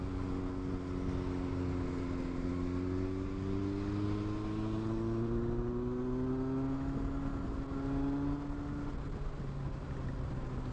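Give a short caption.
Kawasaki Z800's inline-four engine on the move, its pitch climbing under throttle and dropping back at each gear change, several times over.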